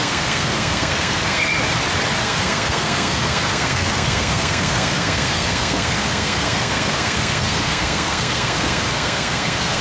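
Heavy rain pouring steadily on trees and grass, an even hiss.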